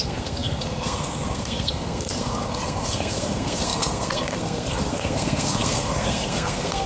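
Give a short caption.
Scattered short, high-pitched animal calls and chirps over a low outdoor background.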